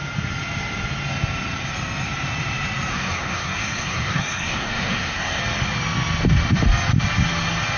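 Redline Sidewinder aircraft tug running steadily as it tows a Yak-52 across grass, a mechanical hum with a low rumble and a thin whine. A few loud low thumps come close together about six and a half to seven seconds in.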